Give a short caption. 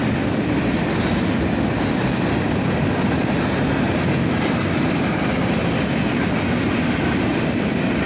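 Freight train of boxcars, hoppers and tank cars rolling steadily past a grade crossing: a continuous, even noise of steel wheels running on the rails.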